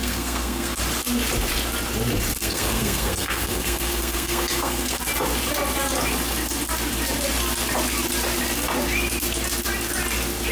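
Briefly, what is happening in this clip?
Eggs frying in a pan, sizzling with many small crackles, with occasional clicks of a utensil against the pan as they are worked apart.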